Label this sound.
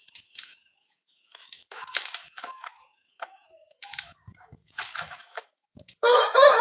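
rooster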